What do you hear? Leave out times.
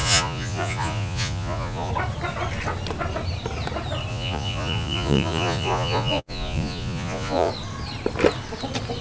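Chickens clucking.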